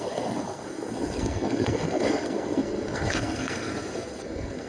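Sea washing and splashing against a rocky shore, with wind on the microphone and a few brief sharp sounds about two and three seconds in.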